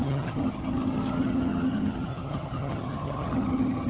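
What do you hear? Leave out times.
Husqvarna TE300's carbureted 300 cc two-stroke single-cylinder engine, heard close up from on the bike as it is ridden off-road. The revs keep rising and falling with the throttle.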